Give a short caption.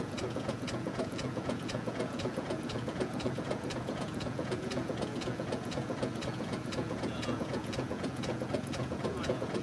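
Burrell Gold Medal steam tractor's engine running, its crosshead, rods and valve gear giving a fast, steady mechanical clatter of fine, even clicks.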